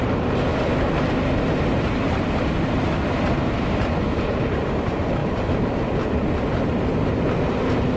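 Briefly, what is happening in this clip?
Steady road noise of a vehicle driving at an even speed: a continuous rumble of tyres and engine with a faint low hum, unchanging throughout.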